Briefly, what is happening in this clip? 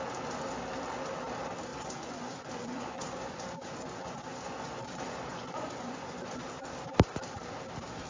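Water spraying steadily from a Mira Advance ATL electric shower's head and spattering into the shower, the unit running at its maximum temperature setting as a stage of commissioning.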